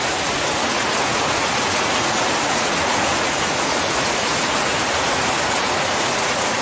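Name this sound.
rain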